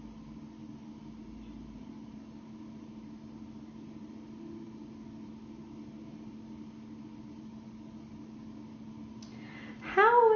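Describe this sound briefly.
A steady low machine-like hum, one strong low tone with fainter tones above it, holding level.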